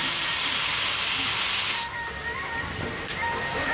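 DeWALT cordless drill running steadily with a high whine as it drills into a metal bar, then stopping suddenly about two seconds in. A single sharp click follows about a second later.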